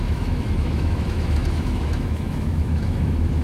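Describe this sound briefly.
Scania DC9 diesel engine of a Scania N230UD OmniCity bus driving along, heard from inside the passenger saloon: a steady low drone mixed with road and body noise.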